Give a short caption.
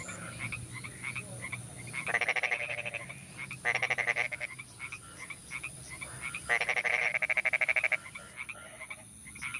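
A chorus of frogs croaking.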